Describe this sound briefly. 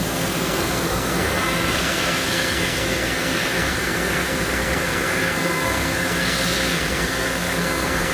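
Makino A51NX horizontal machining center running with a steady machine hum.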